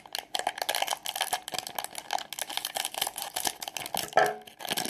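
Foil blind-box bag crinkling and crackling in the hands as it is worked open, a fast run of small crisp crackles.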